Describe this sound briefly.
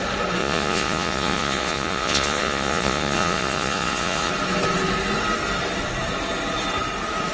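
Refrigerator compressor running steadily after a refrigerant recharge: an even mechanical drone with a faint steady whine over it.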